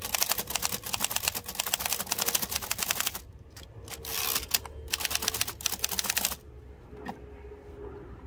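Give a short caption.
1925 Remington Model 2 portable typewriter being typed on, its typebars clacking against the platen in quick irregular runs.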